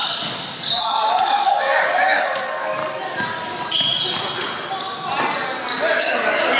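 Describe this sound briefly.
A basketball game in an echoing gym: the ball bouncing on the hardwood floor amid players' indistinct voices.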